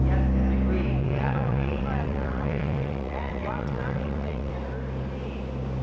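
Racing go-kart engines running together in a steady low drone that grows slightly quieter over the seconds, with faint voices over it.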